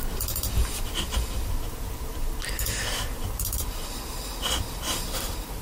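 Computer mouse clicking in short quick runs of clicks, about four times, over a low steady hum.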